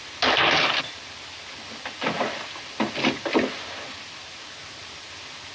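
Handling sounds as a box of matches is passed over: a sharp scrape about half a second in, then a few softer scuffs and knocks, over the faint hiss of an old film soundtrack.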